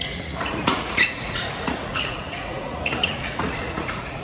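Badminton rally: sharp racket strikes on the shuttlecock, the loudest two about a second in, a fraction of a second apart, with short squeaks of shoes on the court floor, echoing in a large sports hall.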